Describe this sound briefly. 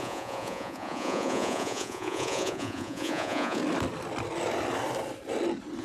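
Toy train rattling fast down a wooden track.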